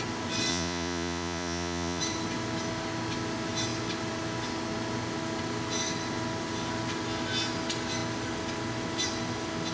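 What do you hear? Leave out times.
Marvel Series 15A automatic horizontal band saw running in automatic.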